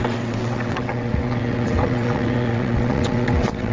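A steady low hum runs throughout, with a few faint clicks and knocks as a cable is handled under a car's dashboard.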